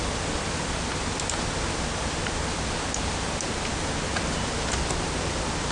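Steady microphone hiss with a handful of short, faint clicks, spaced irregularly, from someone working a computer.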